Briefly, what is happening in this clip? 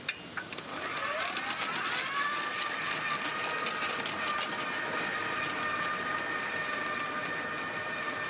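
Honda hybrid snowblower driving on its battery-powered electric crawler motors with the engine off.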